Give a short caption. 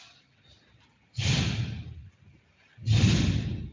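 A taekwondo team performing a form in unison on a stage.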